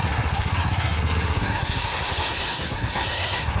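Royal Enfield Bullet Electra 350's single-cylinder engine on its stock exhaust, running under way as a steady low thump of firing pulses; the engine is new and still being run in. The thumping eases about two seconds in, with a hiss of wind, and picks back up near the end.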